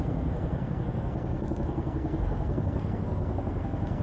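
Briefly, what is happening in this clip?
Chinook tandem-rotor helicopter's rotors beating in a fast, steady throb, swelling and fading a little in loudness as it works over the flood banks.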